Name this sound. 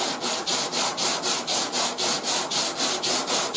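sanding board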